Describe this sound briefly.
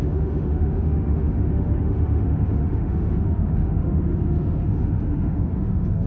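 Steady low rumble of road and engine noise inside a moving car.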